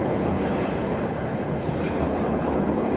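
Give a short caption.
Berlin U-Bahn class D ('Dora') subway train running through an underground station.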